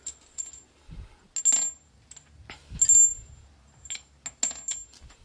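Loose steel wheel studs and tools clinking against each other and the concrete floor as they are handled: a string of sharp metallic clinks, some ringing briefly, with a couple of dull knocks and the loudest clink a little under three seconds in.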